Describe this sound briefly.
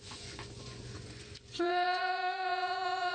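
A person's voice making drawn-out 'ah ah' sounds.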